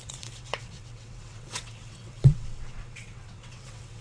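Cardboard trading cards and plastic card sleeves being handled, with light rustles and ticks. There is one sharp thump about two and a half seconds in.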